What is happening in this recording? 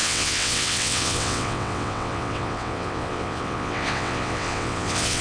Soundscapes > Urban
Little Fountain
Random recording from 2015, one of my first recordings made with then new Tascam DR-05. Sound of a city fountains in Gdynia with street noises in the background.
splash, fountain, water